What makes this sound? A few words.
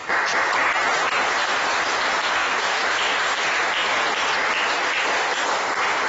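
applause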